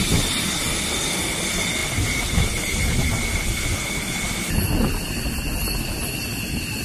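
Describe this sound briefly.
Flight-line noise of jet turbines: a steady high whine over a rushing hiss, with gusts of wind buffeting the microphone.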